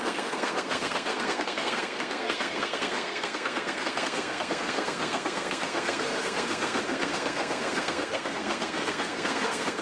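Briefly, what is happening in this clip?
A long freight train of coal gondolas, boxcars, tank cars and covered hoppers rolling past at speed: the steady noise of steel wheels on the rails, with a faint rhythmic clicking from the wheels crossing the rail joints.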